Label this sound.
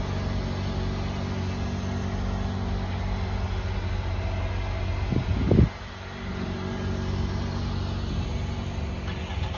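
car engine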